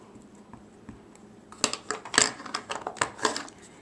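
Ink pad tapped repeatedly against a rubber stamp to ink it: a quick run of light clicking taps lasting about two seconds, starting about halfway in.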